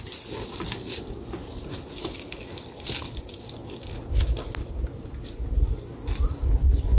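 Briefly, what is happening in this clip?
Footsteps crunching and scuffing on stony ground, faint and irregular.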